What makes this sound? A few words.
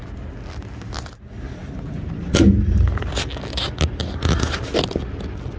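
knocks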